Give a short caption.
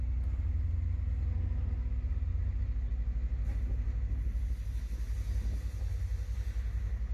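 Heavy diesel earthmoving machinery, dump trucks and bulldozers, running at work with a deep steady rumble.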